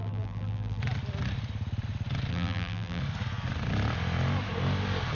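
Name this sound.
motorcycle engine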